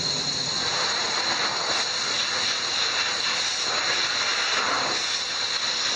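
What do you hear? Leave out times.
Hose-type pet grooming dryer blowing a steady rush of air with a constant high-pitched whine, drying a long-haired cat's coat.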